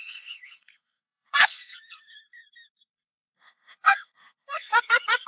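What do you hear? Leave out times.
Young women laughing hard.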